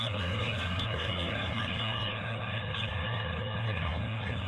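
CSX diesel locomotives running with a loud, steady low rumble as an intermodal train approaches a grade crossing. A crossing bell rings faintly in the background.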